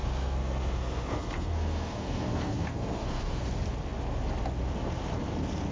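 Fishing boat under way: a steady low engine drone with water rushing along the hull and wind on the microphone.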